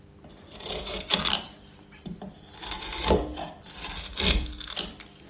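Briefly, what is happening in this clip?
A steel chisel rubbing and scraping in a series of short, irregular strokes, some with a dull knock, over a low steady hum.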